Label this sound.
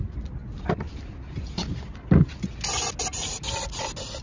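spray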